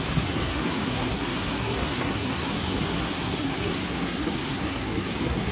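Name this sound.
waterfall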